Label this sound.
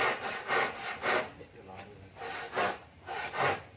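hand saw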